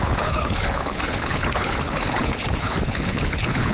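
Mountain bike descending a rough enduro trail: wind rushing over the camera microphone, with constant rattling and knocking from the bike over the rough ground.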